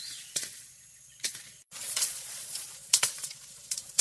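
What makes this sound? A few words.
knocks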